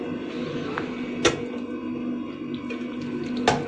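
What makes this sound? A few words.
kitchenware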